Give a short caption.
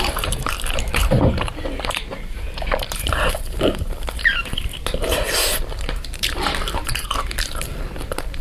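Close-miked biting and chewing of sauce-glazed roast chicken wings, with many short crisp crunches following one after another.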